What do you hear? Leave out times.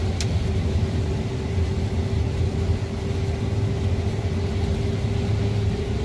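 Combine harvester running while harvesting corn, heard from the operator's cab: a steady low engine and threshing-machinery drone with a steady whine on top.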